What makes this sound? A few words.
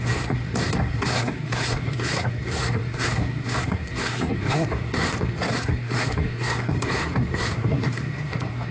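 ratchet wrench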